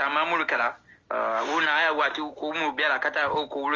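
A man speaking in a band-limited, radio-like recording, with a brief pause about a second in.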